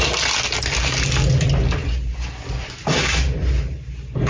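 Plastic bags and packaging crinkling and rustling as small jewelry items are handled and dug out, in three bursts, with low handling bumps underneath.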